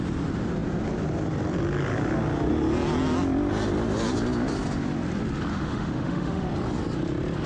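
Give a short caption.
Dirt bike's engine running hard under the rider, heard from a helmet-mounted camera, its pitch rising and falling with the throttle and gear changes.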